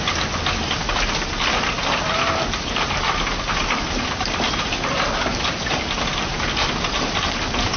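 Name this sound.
cat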